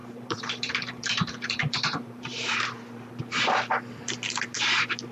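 Typing on a computer keyboard: quiet, irregular runs of key clicks with a few short rustles among them.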